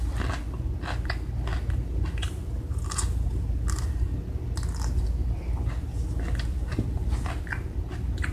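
A man chewing a bite of raw yellow pepper: crunchy, irregular crisp chews about twice a second.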